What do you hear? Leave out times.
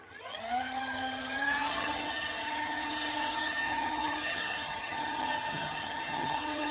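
Handheld leaf blower running flat out with a steady whine.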